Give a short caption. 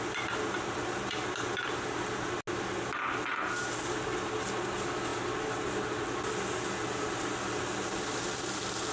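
Diced carrots and green onion frying in oil in a nonstick wok, stirred and scraped with a wooden spatula.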